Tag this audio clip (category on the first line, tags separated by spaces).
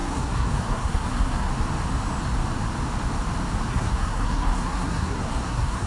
Soundscapes > Nature
phenological-recording nature raspberry-pi